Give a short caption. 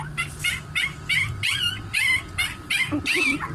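Week-old puppies crying.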